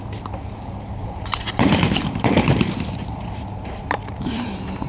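Break-action shotgun being handled: a quick cluster of sharp metallic clicks and knocks about two seconds in, then a single click about four seconds in.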